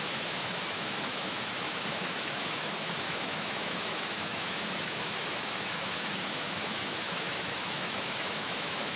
Walking Holme Bilberry Sinkhole
Hovering in the centre of the sinkhole.
Kirklees, UK, 19 April 2011, 11:30